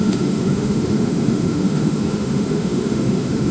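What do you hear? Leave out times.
Portable forced-air heater running with a steady roar of its fan and burner.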